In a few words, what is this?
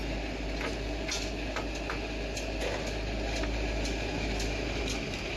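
hand tools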